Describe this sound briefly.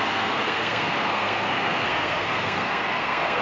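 Jet engine noise of a Boeing 777-200ER with Rolls-Royce Trent engines landing close by.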